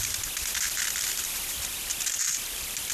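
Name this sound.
moose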